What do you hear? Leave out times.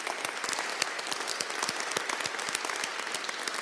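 Congregation applauding.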